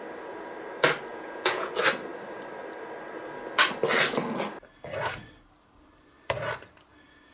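A metal spoon scraping and knocking against an aluminium pot as thick vegetable purée is stirred, in a series of short scrapes and taps. A steady background hum with faint tones stops about five seconds in.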